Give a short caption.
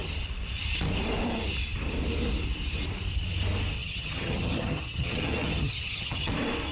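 Mountain bike rolling over an asphalt pumptrack: a steady rushing tyre noise with a constant high whir, swelling as the bike pumps through the rollers, and a few sharp knocks from landings.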